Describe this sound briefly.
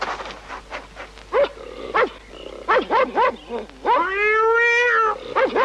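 A small dog yapping in quick runs of short yelps.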